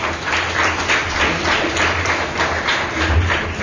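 Audience applauding: a dense patter of many hands clapping at a steady level.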